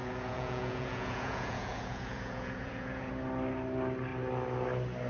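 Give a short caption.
Single-engine propeller aerobatic plane's piston engine droning, its note shifting slightly in pitch as it flies display manoeuvres.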